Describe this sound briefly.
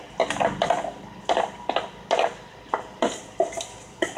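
A utensil tossing lettuce in a stainless steel mixing bowl.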